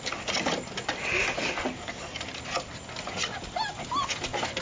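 Golden Retriever puppies scrambling in a wooden-sided wagon: a steady scatter of claws scratching and scrabbling on the wood, with a few short high whines about four seconds in.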